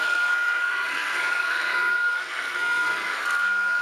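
Small electric motor of an H0 model train running along the track, a steady high whine over rolling rail noise, dipping briefly about halfway through.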